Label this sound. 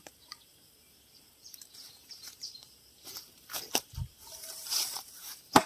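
bamboo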